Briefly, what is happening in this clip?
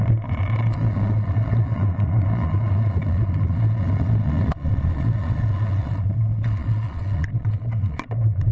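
Loud, steady road rumble of a bicycle ride on wet pavement, heard through a handlebar-mounted GoPro in its housing, with a low steady drone underneath.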